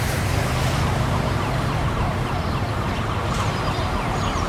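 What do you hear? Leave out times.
Emergency vehicle siren wailing over a steady low traffic rumble.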